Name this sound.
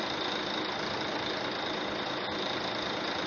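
truck engine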